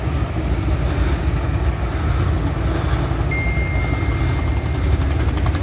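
A steady low engine rumble, like a diesel idling nearby. A faint thin steady tone sounds for about a second and a half in the middle.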